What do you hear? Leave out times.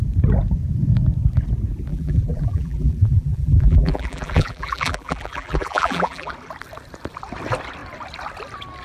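Muffled underwater sound of water moving around a swimmer's camera: a heavy low rumble with scattered knocks.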